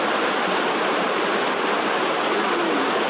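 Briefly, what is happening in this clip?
Mountain creek rushing over rocks and small cascades, a steady loud rush of water.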